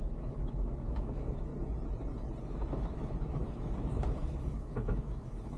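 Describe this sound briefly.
Vehicle driving, heard from inside the cab: a steady low engine and road rumble.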